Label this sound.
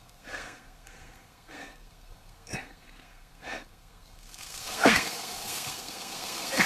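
leaves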